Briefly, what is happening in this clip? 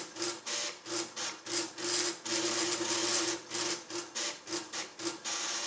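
Calcomp 565 drum plotter drawing, its stepping motors driving the drum and pen carriage with a steady buzzing tone broken by many short stops and restarts.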